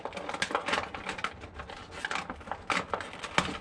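Stiff, heavy-duty plastic packaging being forced open by hand, giving a dense, irregular run of crackles and sharp snaps.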